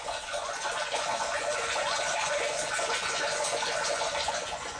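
Gravity-fed spring water running from a pipe into a blue plastic rain barrel, filling it with a steady rushing splash.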